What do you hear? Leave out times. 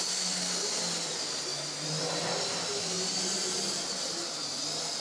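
Model trains running on the layout.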